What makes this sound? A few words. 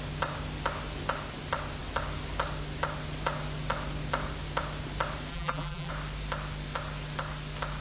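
metronome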